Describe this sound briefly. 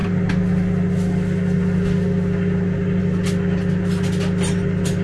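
Microwave oven running with a steady electrical hum while it heats food.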